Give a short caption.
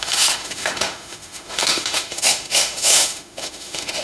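A paper tea sachet is rustled and torn open, with clicks and a knock as the tea bag goes into a china cup.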